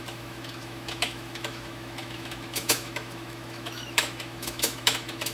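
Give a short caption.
Two-week-old kittens scrambling and wrestling in a towel-lined cardboard box: irregular light clicks and scratches from their claws and paws, in scattered clusters over a steady low hum.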